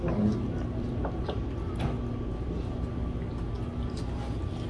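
Light, scattered clicks of chopsticks and tableware over a steady low hum of the room, with a brief low sound about half a second in.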